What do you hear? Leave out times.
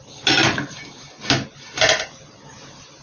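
Metal baking tray being set down on a stainless steel cooling rack: a handful of separate knocks and clatters.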